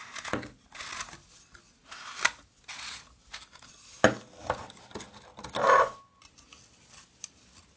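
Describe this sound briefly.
Small hard parts being handled by hand: scattered clicks, taps and short scrapes.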